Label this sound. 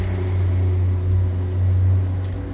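tweezers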